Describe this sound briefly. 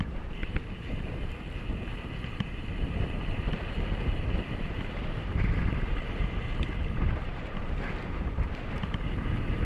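Wind rushing over the microphone and tyre rumble from a road bike riding at speed along a country lane.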